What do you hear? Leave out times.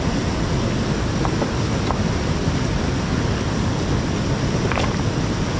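Shallow, fast mountain river rushing over stones, a steady loud flow of water, with a few faint clicks as stones are knocked together.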